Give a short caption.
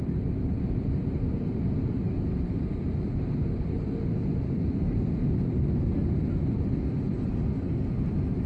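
Airliner cabin noise: a steady, dense rumble of engines and rushing air heard from inside the passenger cabin, with a faint engine hum riding on top.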